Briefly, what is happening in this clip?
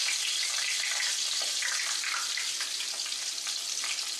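Flour-coated chicken frying in hot shortening in a cast iron skillet: the fat crackles and pops.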